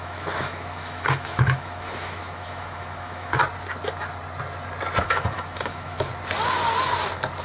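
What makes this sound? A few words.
object handling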